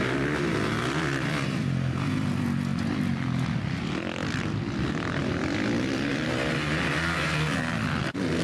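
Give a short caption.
Motocross bikes' engines revving hard as they ride past on a dirt track, the pitch rising and falling again and again with throttle and gear changes.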